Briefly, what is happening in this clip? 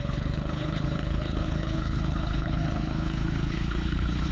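Go-kart engine running hard close to the microphone, its pitch climbing steadily along a straight.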